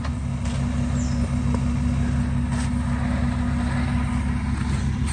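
A vehicle engine idling steadily, a low even hum, with a few faint clicks over it.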